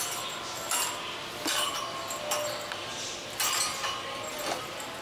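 Stainless-steel wire cage door clinking and rattling in several irregular sharp strikes as a cat bats and jumps at a feather wand toy against the bars.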